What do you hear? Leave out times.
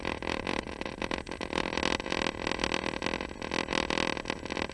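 Passenger train running, heard inside the carriage: a steady rumble with continuous quick rattling and clicking.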